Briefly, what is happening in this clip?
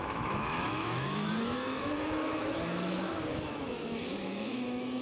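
Nissan 370Zki's 3.7-litre V6 engine revving hard as the tracked, ski-fronted roadster slides through snow.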